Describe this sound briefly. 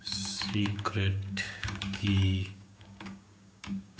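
Typing on a computer keyboard: scattered individual key clicks with short pauses between runs of keystrokes.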